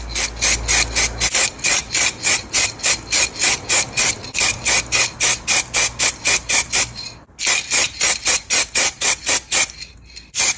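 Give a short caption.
Paint being sprayed onto a stripped diecast model car body and its small parts, for the primer and colour coats.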